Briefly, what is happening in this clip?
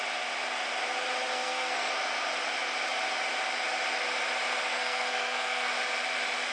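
International Harvester farm tractor's engine running hard under full load as it pulls a weight-transfer sled, a loud, steady drone.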